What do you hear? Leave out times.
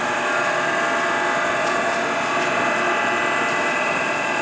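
Electric stirrer motor of a stainless-steel mixing tank running steadily, a mechanical whir with several steady tones, as it stirs water and shampoo base.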